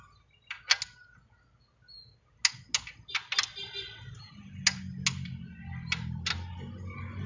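Sharp metallic clicks of a socket wrench tightening camshaft bearing cap bolts on a cylinder head, coming singly and in small clusters. A low steady hum joins from about four and a half seconds in.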